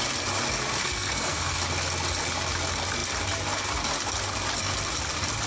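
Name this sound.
engine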